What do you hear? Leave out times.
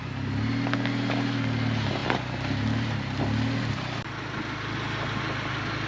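Chevy Colorado ZR2 pickup driving on a rough dirt trail, its engine rising and falling in pitch with the throttle over crackling and rattling.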